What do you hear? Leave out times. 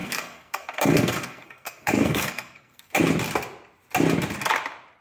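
Echo CS-680 two-stroke chainsaw being pull-started.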